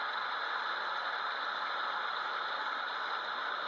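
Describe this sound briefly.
Steady idling diesel engine sound from sound-fitted model diesel locomotives, played through their small onboard speakers.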